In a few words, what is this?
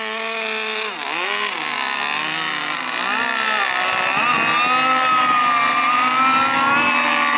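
RC boat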